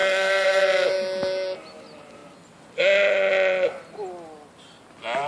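Ewe bleating over her newborn lamb: three steady, pitched bleats, a long one at the start, a shorter one about three seconds in, and another beginning near the end.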